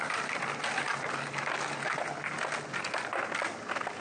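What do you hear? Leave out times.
Freestyle skateboards on asphalt: many irregular sharp clacks of tails and wheels striking the pavement during tricks, over wheels rolling on rough ground, with a faint steady low hum underneath.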